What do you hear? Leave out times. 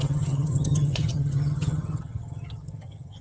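Cats chewing and gnawing on a boiled chicken carcass, making scattered wet clicks and crunches of meat and bone.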